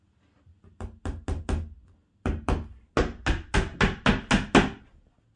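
Hammer driving small nails through a thin fibreboard wardrobe back panel into the carcass edge: four quick taps about a second in, then after a short pause a regular run of about ten harder strikes, roughly four a second.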